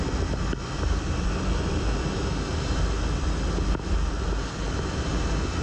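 Steady wind noise on an action camera's microphone while riding a bike, with two short knocks about a second in and about four seconds in.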